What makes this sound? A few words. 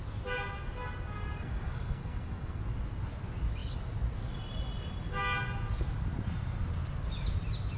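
traffic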